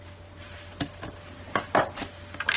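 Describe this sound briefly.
LEGO bricks clicking and tapping as plastic pieces are picked up off the table, set down and pressed onto the build: irregular single clicks.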